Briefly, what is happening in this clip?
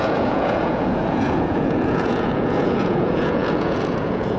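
Twin turbofan engines of an F/A-18 fighter jet flying a tight, high-G turn.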